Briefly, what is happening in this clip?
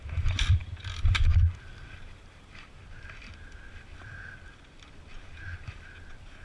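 Dirt bike being worked free: knocks and clatter first.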